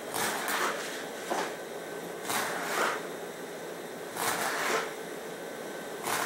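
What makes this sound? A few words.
knife cutting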